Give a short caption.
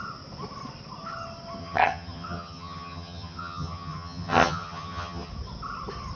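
Groenendael Belgian Shepherd puppies barking in short, sharp barks.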